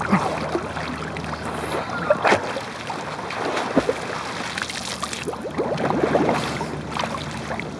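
Swimming-pool water sloshing and splashing right at the microphone, held at the water surface, with irregular small splashes and knocks throughout, busiest in the last few seconds.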